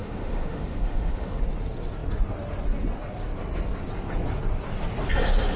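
Underground station hall ambience: a steady low rumble of rail and machinery, with a brief louder noise near the end.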